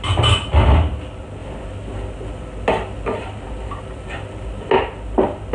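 Wooden spoon stirring and knocking against a nonstick frying pan as butter is worked into caramelized onions. A cluster of knocks comes about half a second in, then a few sharp separate taps, the loudest about five seconds in.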